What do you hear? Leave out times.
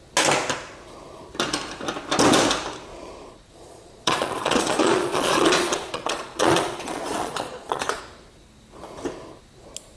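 Metal hand tools (wrenches, pliers, screwdrivers) clinking and clattering as they are handled, picked up and set down among each other. The sound comes in a series of bursts of knocks with short pauses between them.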